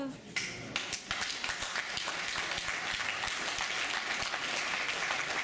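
Crowd applauding, many hands clapping at once, starting about half a second in and holding steady.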